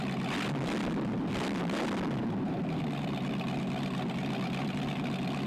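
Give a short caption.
Freshly rebuilt engine on a run stand running just after its break-in. It idles steadily.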